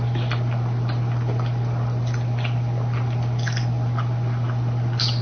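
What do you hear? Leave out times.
A person chewing food, with many scattered soft mouth clicks and smacks, over a steady low hum.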